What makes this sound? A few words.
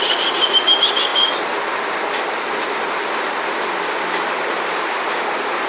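squirrel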